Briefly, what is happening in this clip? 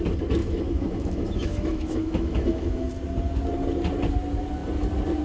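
Enoshima Electric Railway 300-series train running, heard from inside the front car: a steady low rumble with scattered wheel clicks from the rails.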